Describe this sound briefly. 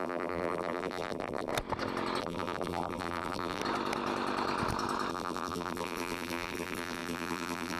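Stihl FS 55 brush cutter's small two-stroke engine running steadily, with a buzzing note.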